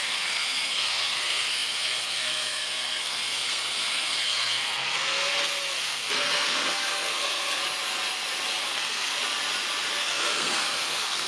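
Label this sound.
file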